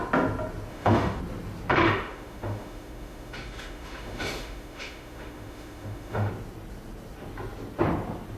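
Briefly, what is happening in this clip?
Aluminium T-slot extrusion rails of a CNC table frame knocking and scraping against each other as they are fitted together by hand.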